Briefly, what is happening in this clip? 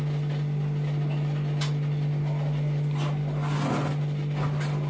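A steady low hum with a few faint clicks and knocks.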